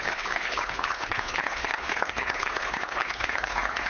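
Audience applauding: many hands clapping steadily and densely together.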